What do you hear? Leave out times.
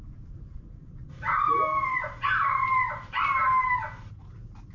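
Recorded cocker spaniel puppy howling, played through laptop speakers: three bouts of short, high whines, each falling in pitch.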